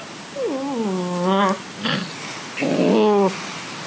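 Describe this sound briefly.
Puppies whining and yelping as they wrestle in play: about four pitched, drawn-out calls, some rising in pitch.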